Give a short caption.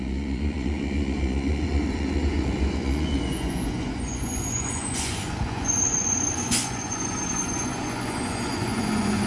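Automated side-loader garbage truck pulling up with its diesel engine running and getting louder, air brakes hissing several times as it stops.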